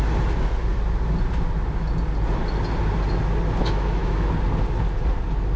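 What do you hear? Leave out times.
Volkswagen T5 panel van's 2.0 TDI four-cylinder diesel (84 PS) running under way, heard from inside the cab as a steady low engine and road rumble.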